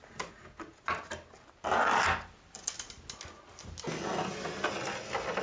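Light knocks of a metal straightedge being handled, and a brief louder rustle about two seconds in. From about four seconds in, a pencil scratches steadily along the straightedge on wood as a line is marked.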